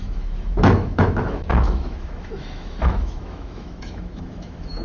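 Several sharp knocks and thuds, the loudest about half a second in and more around one and a half and two and a half seconds in, over a steady low rumble of room noise in a large hall.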